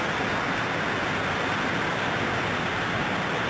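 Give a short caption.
Waterfall in heavy flood: a loud, dense, unbroken rush of water crashing down, with no change in level.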